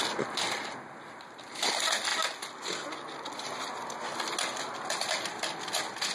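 A Doberman playing with a yellow chicken squeak toy: scattered sharp clicks and scuffs of its claws on concrete, with soft bird-like squeaks from the toy as it is mouthed and shaken. It goes quieter for a moment about half a second in.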